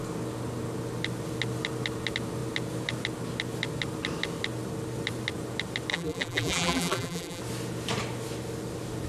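Smartphone keyboard clicks: about twenty short, crisp taps at an uneven typing rhythm. They are followed, about two-thirds of the way through, by one louder brief noise.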